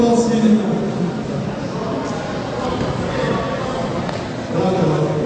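Indistinct voices echoing in a large sports hall, with two louder calls, one near the start and one about four and a half seconds in.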